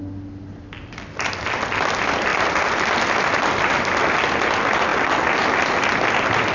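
The last chord of a string orchestra dies away, and after a brief hush an audience breaks into applause about a second in, then keeps clapping steadily.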